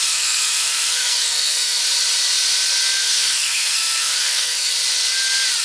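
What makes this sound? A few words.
domino joiner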